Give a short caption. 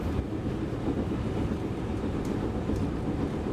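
Running noise heard inside a JR West 221 series electric train car at speed: steady wheel and rail rumble with clickety-clack, and the thump of a flat spot on a wheel.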